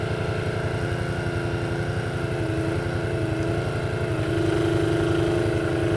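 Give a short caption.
Small petrol engine on an ATV-mounted Jussi 400 hydraulic crane running steadily.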